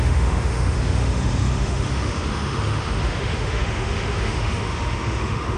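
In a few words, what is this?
traffic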